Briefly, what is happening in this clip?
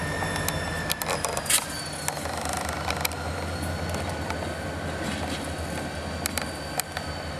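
Two EMD GP40 diesel locomotives, each with a turbocharged 16-cylinder 645 engine, running with a low rumble and a steady high turbo whine.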